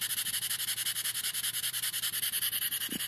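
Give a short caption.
Stuart 10V single-cylinder model steam engine being run on compressed air.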